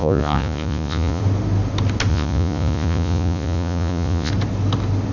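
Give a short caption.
Sparse, irregular clicks of a computer keyboard and mouse over a low, steady hum.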